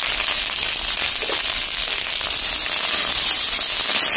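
Rice frying in hot oil and ghee in a karahi with whole spices, a dense sizzle full of fine crackles as it is stirred, growing louder about three and a half seconds in. This is the rice being toasted in the fat before the water goes in, for a pulao.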